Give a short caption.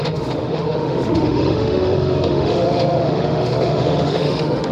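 Steady mechanical hum, loud and even, with a held higher tone above it and light clicking.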